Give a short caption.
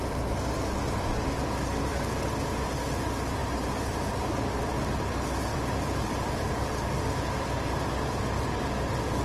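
Stone slinger truck running steadily, its conveyor belt throwing a continuous stream of 3/4-inch crushed stone that lands on the trail, heard as a steady rush of gravel over the truck's engine.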